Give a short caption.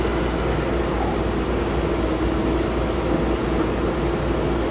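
Laser engraving machine marking a titanium-coated steel dart barrel: a steady machine hum with a high whine and a lower held tone.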